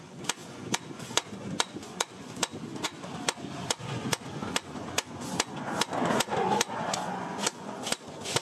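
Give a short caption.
Hand hammer striking a hot steel knife blade, forged from a motorbike sprocket, on a small steel anvil.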